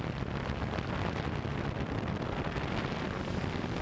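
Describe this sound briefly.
Quadcopter's electric motors and propellers droning steadily, heard from a camera mounted on the aircraft, with a hum that wavers in pitch now and then. Wind noise on the microphone hisses underneath.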